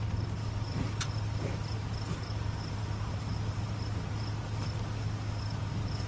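An insect chirping in a steady, high-pitched pulsing rhythm, about two to three chirps a second, over a steady low hum, with a single click about a second in.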